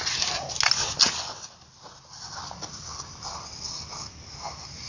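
Two shots from a Canik 9mm pistol, under half a second apart, the second the louder. No ring comes from the steel target, as the shots miss.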